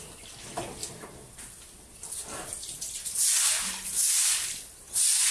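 Stiff broom scrubbing a wet concrete floor. After a quieter stretch with faint running water, three sharp swishing strokes come in the last two seconds, a little under a second apart.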